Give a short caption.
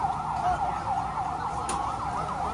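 Emergency vehicle siren on a fast yelp.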